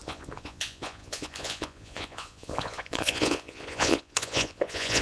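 Frozen basil-seed ice being bitten and chewed close to the microphone: irregular sharp crunches and crackles, several a second, as the ice breaks between the teeth.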